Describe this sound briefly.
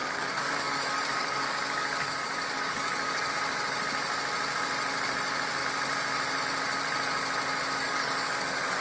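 Lollini 500 mobile scrap metal baler shear running: its engine and hydraulics hold a steady note with a constant whine on top while the loading crane is worked.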